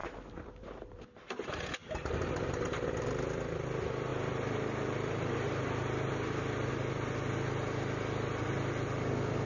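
Small gasoline snow blower engine catching about one and a half seconds in after a few knocks, then running steadily.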